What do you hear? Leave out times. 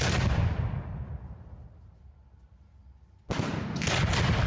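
Aerial fireworks bursting overhead.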